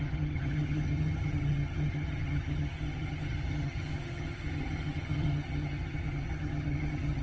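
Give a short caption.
Takeuchi TB175 excavator's diesel engine and hydraulics running steadily, heard from inside the cab.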